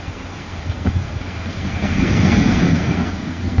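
Kayak paddle stroke through calm water: a soft swish that swells and fades about halfway through, with a few faint knocks around it.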